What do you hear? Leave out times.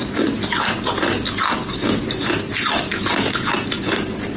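Hard ice cubes being bitten and crunched between the teeth, a quick, uneven series of crisp cracks that goes on all through.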